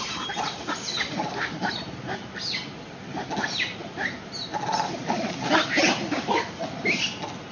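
Macaques calling: a scattering of short squeaks, chirps and grunts coming irregularly, several overlapping, with a busier patch of lower grunts about four and a half to six seconds in.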